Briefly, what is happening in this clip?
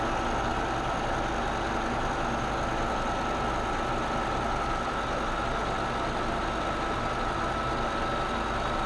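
Kearney & Trecker milling machine running a carbide-insert face mill across a raw cast iron straight edge casting, taking a 30-thousandths cut fed at 10 inches a minute: a steady machining noise.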